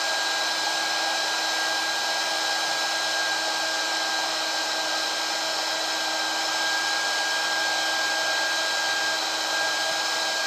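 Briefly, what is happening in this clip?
300 W hot air gun running continuously, its fan blowing a steady rush of air with a constant high tone over it, as it heats an SMD chip on a circuit board for desoldering.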